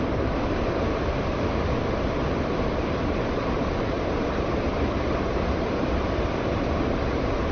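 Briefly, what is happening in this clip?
Steady flight-deck noise of a HondaJet in flight: the constant hum of its jet engines and rushing air, with a deep rumble underneath and a faint steady tone above.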